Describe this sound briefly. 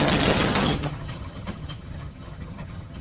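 Gondola cable car cabin, heard from inside, passing over a tower's roller sheaves.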